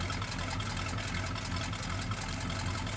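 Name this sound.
car engine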